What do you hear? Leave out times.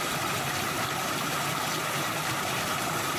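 Small rocky creek running steadily, its water spilling over a low cascade of stones.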